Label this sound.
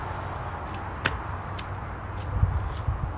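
ambience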